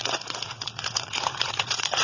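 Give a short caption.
Clear plastic wrapper crinkling as it is handled and pulled open by hand, an irregular run of small crackles.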